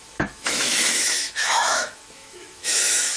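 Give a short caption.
A man's loud, breathy gasps through clenched teeth, six or so in a row.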